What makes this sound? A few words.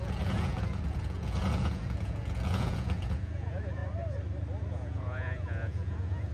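truck engine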